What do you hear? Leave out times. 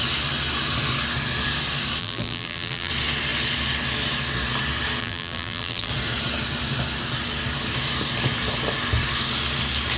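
Tap running into a sink full of soapy foam while a soaked sponge is squeezed and swished through the suds, a steady watery hiss.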